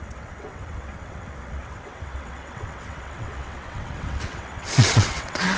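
A pause in a man's talk filled by a low, steady background rumble, with a short rush of noise about four and a half seconds in and a brief voice sound as the talk resumes.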